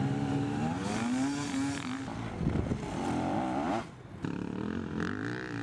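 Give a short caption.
Enduro motorcycle engines revving hard off-road, pitch climbing and dropping with throttle and gear changes, in several short takes that cut abruptly from one to the next.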